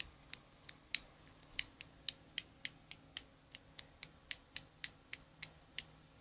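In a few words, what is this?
clicking objects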